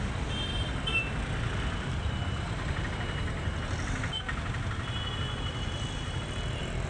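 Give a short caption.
Busy road traffic: a steady rumble of cars, with short horn toots now and then.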